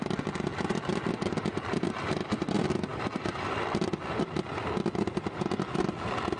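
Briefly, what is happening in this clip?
Kerala temple-festival fireworks (vedikkettu) in full barrage.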